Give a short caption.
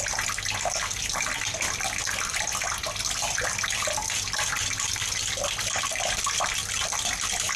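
Steady rush like running water, with many small scraping clicks from a hand peeler shaving skin off raw potatoes.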